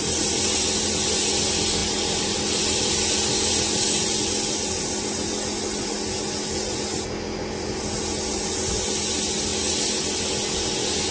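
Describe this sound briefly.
Bridgeport milling machine drilling into a metal block, with a steady loud hiss from the running spindle and cut.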